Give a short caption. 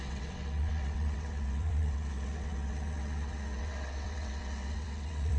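Bobcat 763 skid-steer loader's diesel engine running with a steady low drone, swelling a little as the loader works its lift arms and bucket.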